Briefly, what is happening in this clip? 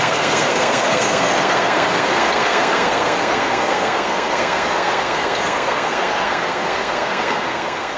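Diesel-hauled freight train of open wagons passing close by, led by a Class 68 and two Class 66 locomotives.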